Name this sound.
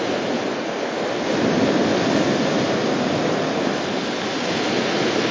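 sea waves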